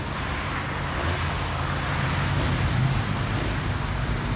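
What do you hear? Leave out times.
Italian sports car engines running low and steady.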